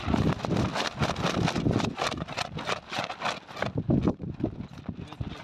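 A thin plastic bag crinkling and rustling as it is handled close by, a dense run of irregular crackles throughout.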